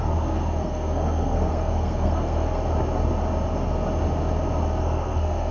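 River tourist boat's engine running steadily under way: a deep, even drone with a steady whine above it, over the rush of the churning wake along the hull.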